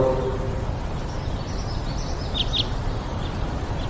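Outdoor ambience: a steady low rumble with a small bird chirping twice, briefly and faintly, a little past halfway.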